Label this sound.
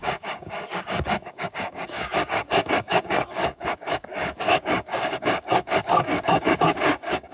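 scratching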